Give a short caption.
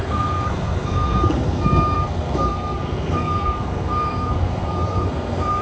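A truck's reversing alarm beeping at regular intervals on one steady pitch, over the low rumble of the truck's engine.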